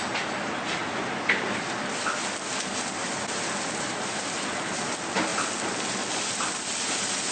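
Liquid sizzling on a hot steel flat-top griddle: a steady, rain-like hiss with scattered small crackles, as the plate is wiped and sprayed from a spray bottle. The hiss grows stronger about one and a half seconds in and changes abruptly to a quieter hiss near the end.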